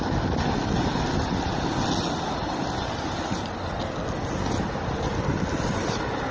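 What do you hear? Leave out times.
Inline skate wheels rolling fast over pavement, a steady rumble, with wind buffeting the microphone.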